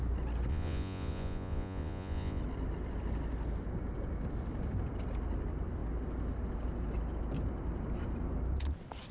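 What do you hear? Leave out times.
A boat motor runs with a steady low hum.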